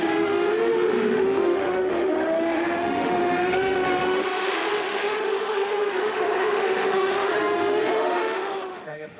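Racing superbike engine running at high revs, a loud steady howl whose pitch wavers slightly and which drops away about eight and a half seconds in.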